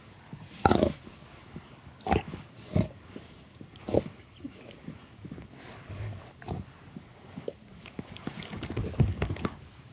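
A dog making short grunting noises, half a dozen or so with a denser run near the end, while wriggling on its back on carpet.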